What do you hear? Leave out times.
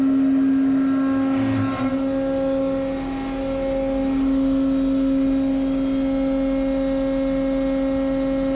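Electric motor of a printing press's hydraulic pump unit running with a steady, even hum.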